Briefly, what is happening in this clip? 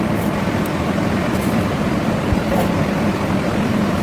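Steady low background hum with an even haze of noise, unchanging throughout, and a few faint ticks.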